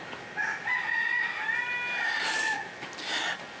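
A rooster crowing once, a single long call of about two seconds. Two short breathy noises follow near the end.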